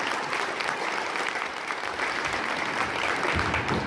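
Audience applauding: many hands clapping.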